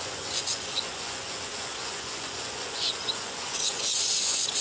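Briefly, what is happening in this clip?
Swallow nestlings begging: rapid, high-pitched chittering calls that come in short runs.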